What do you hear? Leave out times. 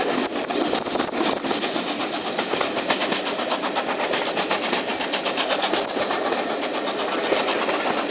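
A passenger train running at speed, heard from the carriage: a steady rush and rumble with rapid clicking of the wheels on the track.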